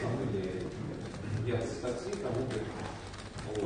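A man's voice speaking through a lecture hall's public room acoustics, heard at a distance and echoing.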